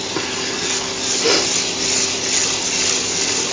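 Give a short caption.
Kitchen faucet running into a rice cooker's inner pot of white rice.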